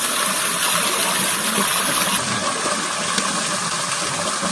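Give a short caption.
Steady rush of a small waterfall and stream.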